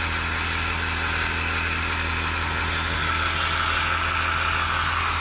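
Multilaser 12 V portable mini air compressor running steadily while inflating a car tyre, a buzzing electric-motor whir with vibration. It works against rising pressure near 30 psi, and its whine grows slightly louder about halfway through.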